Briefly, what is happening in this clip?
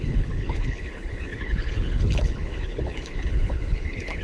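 Wind buffeting the action-camera microphone and water slapping against the hull of a drifting jet ski, with scattered small ticks and knocks.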